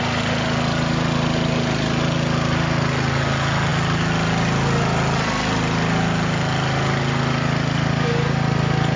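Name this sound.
lawn tractor engine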